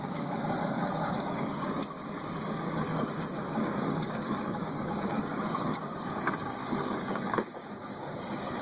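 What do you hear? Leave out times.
An engine idling with a steady rumble.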